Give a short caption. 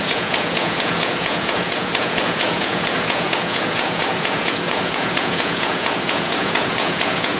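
Pad-O-Matic 360W automatic tray padding line running at speed: a steady, dense clatter of rapid clicks and taps.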